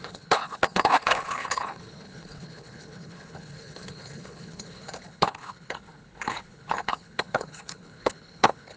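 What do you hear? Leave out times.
Sharp metallic clinks and rattles.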